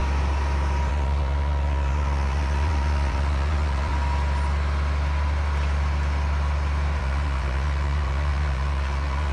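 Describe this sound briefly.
Komatsu D60P bulldozer's diesel engine running steadily, a heavy low drone with a thin steady whine above it.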